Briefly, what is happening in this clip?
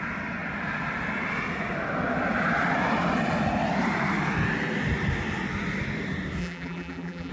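Road traffic: cars pass by one after another.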